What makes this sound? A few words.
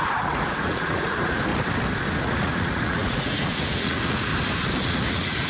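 train wheels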